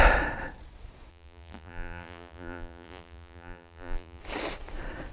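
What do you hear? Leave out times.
Outdoor ambience on a windy dune path.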